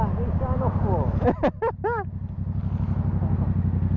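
Yamaha MT-07's parallel-twin engine running steadily at low revs, with an even pulsing note. A person's voice, laughing or mumbling, sounds over it in the first half.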